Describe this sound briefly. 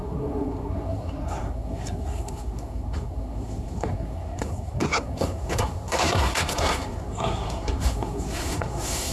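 Knocks and clatter of kitchen things being handled.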